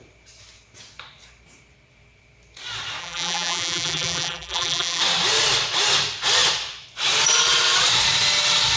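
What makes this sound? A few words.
cordless drill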